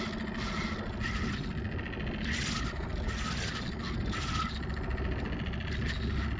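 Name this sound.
fishing reel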